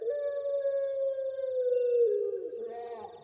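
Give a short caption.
Puter pelung (long-voiced Barbary dove, Streptopelia risoria) cooing.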